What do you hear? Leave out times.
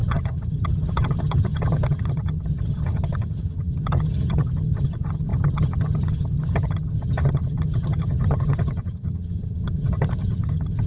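Car driving over a bumpy dirt road, heard from inside the cabin: a steady low rumble of tyres and suspension, with frequent knocks and rattles from the rough surface.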